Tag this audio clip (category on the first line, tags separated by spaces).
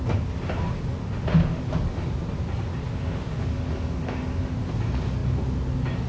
Soundscapes > Indoors
field-recording noise